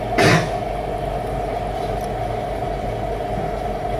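Steady hum of workbench equipment, with a constant mid-pitched tone. A brief rasping noise comes about half a second in.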